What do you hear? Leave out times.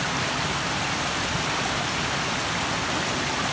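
Shallow rocky stream running: a steady, even rush of water over stones.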